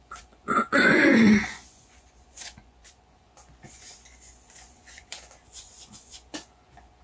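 A person clears their throat once, about half a second in. Then come faint, scattered soft dabs and rustles as a kitchen-type sponge is pressed onto and lifted from a painted canvas.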